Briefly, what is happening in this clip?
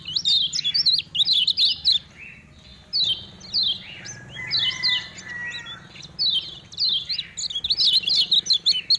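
Kecial kuning (yellow white-eye, a Zosterops) giving its 'ciak ciak' call: short, sharp, high chirps in quick clusters of several notes, repeated again and again with brief pauses.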